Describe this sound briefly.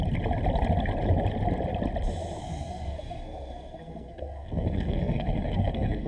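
Scuba diver breathing through a regulator underwater.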